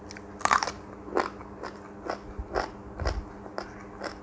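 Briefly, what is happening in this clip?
A person chewing and biting grilled octopus tentacles, with many small wet chewing clicks and a few sharper crunchy bites.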